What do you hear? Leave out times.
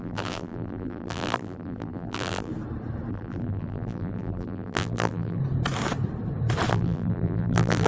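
Stick welder striking brief arcs to tack a galvanized square steel tube frame: about ten short crackling bursts.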